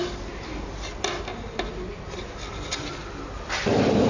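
Grated jaggery tipped from a plate into a stainless-steel roaster bowl, with a few sharp taps of the plate on the steel. Near the end the roaster's motor-driven stirrer starts and runs loudly and steadily with a low hum.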